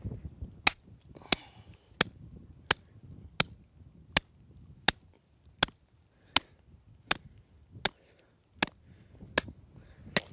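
Hammer striking a metal hand driver, driving a plastic marking stake into hard-packed dirt. About fourteen sharp, evenly spaced strikes begin about half a second in, roughly four every three seconds, each with a short metallic ring.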